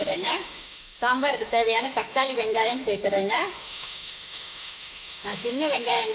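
Vegetables sizzling in hot oil in a pan as drumstick pieces, then chopped tomato and small onions, are tipped in on top of frying radish slices; the sizzle grows brighter about halfway through.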